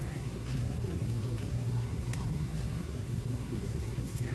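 A few faint, scattered clicks of small folding-knife parts being handled and fitted together as a scale is set onto the knife, over a steady low hum.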